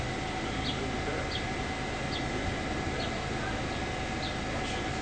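A New York City subway shuttle train standing at the platform with its equipment running: a steady hum with a constant whine over it. Faint short bird chirps come now and then.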